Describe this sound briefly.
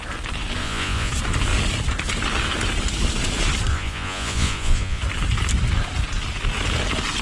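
Mountain bike ridden down a wet trail: wind rumble on the camera microphone over steady tyre noise, with many small knocks and rattles from the bike over the bumps.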